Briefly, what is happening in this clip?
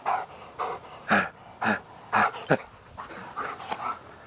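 Greyhound making short calls while it plays.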